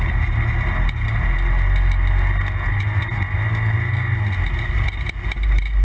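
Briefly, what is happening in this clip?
Polaris RZR Turbo side-by-side, turbocharged two-cylinder engine, running under way with engine speed rising and falling.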